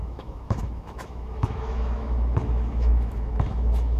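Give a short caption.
A basketball being dribbled on an asphalt court.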